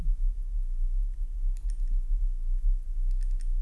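A few faint, scattered clicks of watchmaker's tweezers and tools against the small steel parts of a Valjoux 22 chronograph movement as a spring is fitted, over a low steady hum.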